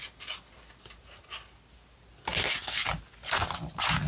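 Paper prop banknotes rustling as they are handled and slid into a binder pocket. It is faint at first, with the loudest rustling a little past halfway.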